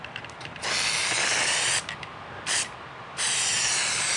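Aerosol can of spray adhesive spraying glue onto boards: a hiss lasting about a second, a short puff, then another hiss of about a second.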